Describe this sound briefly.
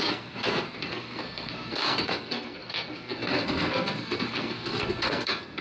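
Carrom Super Stick dome hockey table in play: sharp plastic clacks and rattles in irregular flurries as the control rods are pushed and spun and the puck strikes the players and boards.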